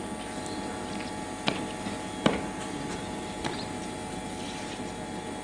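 Steady low electrical hum from a public-address system between announcements, with a few faint sharp clicks, the clearest about two seconds in.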